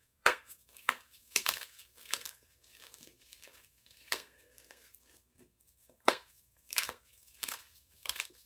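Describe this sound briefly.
Bare hands crushing and crumbling blocks of gym chalk: irregular dry crunches and crackles.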